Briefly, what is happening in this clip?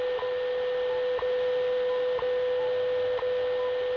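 Shortwave reception of the WWV time signal on 10 MHz through a small pocket radio.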